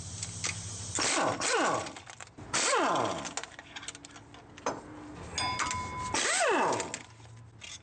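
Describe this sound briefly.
Cordless power tool running the water pump's 10 mm bolts out of a Chevy 5.3L LS engine in about seven short bursts, each winding down in pitch as the motor stops.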